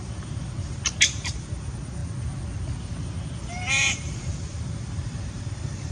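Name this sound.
monkey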